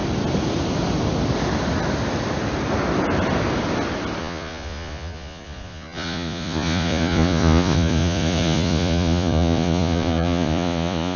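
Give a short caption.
Surf of the Mediterranean: waves breaking and washing up a sandy beach, with wind on the microphone.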